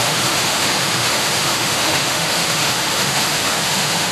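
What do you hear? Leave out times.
Stormwater rushing and churning into a catch basin as a thawed underground roof rain-leader line drains the water held on the roof.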